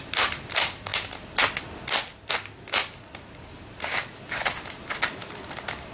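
Plastic clacks of a new, stiff MF8 Square-1 v1 puzzle as its layers are turned and snapped into place by hand: sharp separate clacks about every half second, then softer, quicker clicking from about four seconds in.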